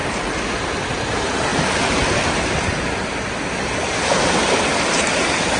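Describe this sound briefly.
Calm Black Sea surf.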